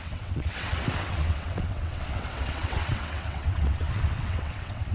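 Small waves breaking and washing up a sandy beach, with wind buffeting the microphone in a low, uneven rumble.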